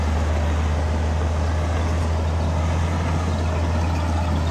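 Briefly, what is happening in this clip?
Diesel engine of a heavy earthmoving machine running under load with a steady low rumble.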